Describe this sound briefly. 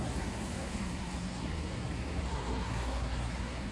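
Road traffic on a wet city avenue: cars driving past close by on wet asphalt.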